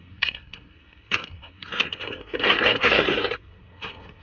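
Hands handling small toy cars and a clear plastic tub: scattered clicks and taps, then about a second of dense scraping and rustling a little past the middle.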